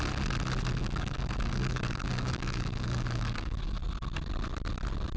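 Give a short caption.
Honda XRV750 Africa Twin's V-twin engine running while the bike rides along, very loud and mixed with heavy wind rumble on the microphone.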